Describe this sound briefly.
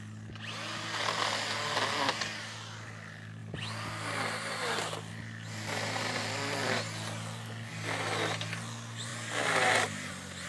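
STIHL GTA 26 battery garden pruner, a small electric chainsaw, running with a steady motor whine as its chain cuts through hedge branches.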